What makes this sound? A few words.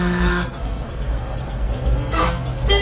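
vehicle horn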